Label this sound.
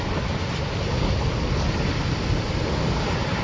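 spillway water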